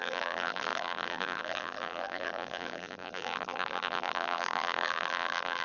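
Studio audience laughing, a continuous wave of many voices that dips slightly and swells again a little past halfway.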